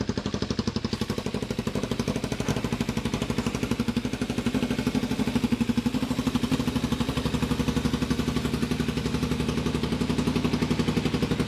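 Kawasaki Ninja 300's parallel-twin engine idling steadily, heard up close with a fast, even pulse.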